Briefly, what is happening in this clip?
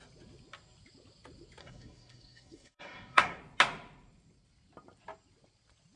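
Sharp knocks on the wooden balcony railing as it is fitted, in three short runs of strikes, the last the loudest, over a steady high drone of insects.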